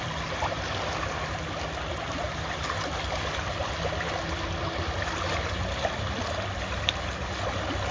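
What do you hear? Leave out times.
Water rushing and gurgling steadily.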